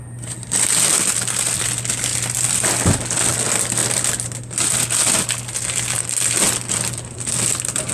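Clear cellophane wrap on gift baskets crinkling as the baskets are gripped and moved, in uneven spurts starting about half a second in.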